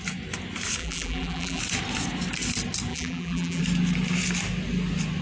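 A sheet of white paper being folded and creased by hand, giving a scattered run of small crinkles and crackles.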